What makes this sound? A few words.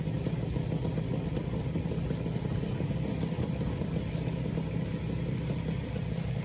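dragster engine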